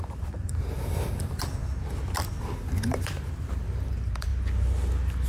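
Handling noise of a scoped air rifle and its bipod as it is lifted from a gun case: a few short sharp clicks and knocks, with a steady low rumble underneath.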